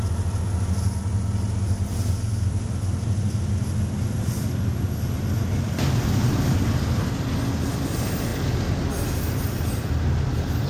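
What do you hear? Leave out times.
CSX and Norfolk Southern diesel freight locomotives passing close by, with a deep engine drone that builds as they come alongside.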